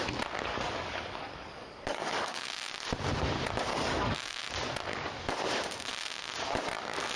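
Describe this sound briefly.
A 16-shot, 20 mm consumer fireworks cake firing: sharp pops of shots launching and bursting, with dense crackle between them.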